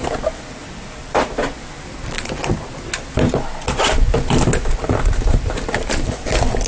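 Wrapped basketball trading card packs crinkling and tapping as they are handled and set down on a table: a run of irregular short crinkles and clicks, the sharpest about three and a half seconds in.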